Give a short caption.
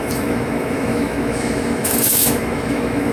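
Kitchen handling noises while ground turkey patties are shaped on a foil-lined pan.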